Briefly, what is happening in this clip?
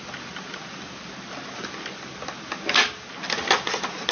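Scattered sharp plastic clicks and knocks from a portable radio-cassette player being handled: its tape door opened and a cassette taken out.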